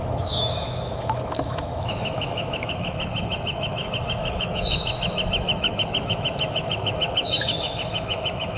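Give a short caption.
Birds calling.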